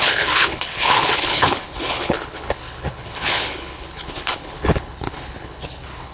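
Rustling and scraping handling noise from a cotton-gloved hand working in the engine bay and twisting a spin-on oil filter loose by hand, with a few sharp clicks, the sharpest about two-thirds in.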